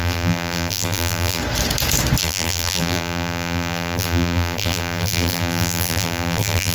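Dry, papery onion skin crackling as it is peeled off by hand, in scattered irregular crisp crackles.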